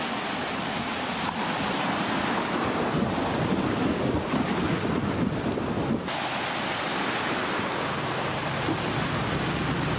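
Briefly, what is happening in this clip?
Muddy floodwater splashing and surging as a 2014 Range Rover Sport wades through it, with wind buffeting the microphone.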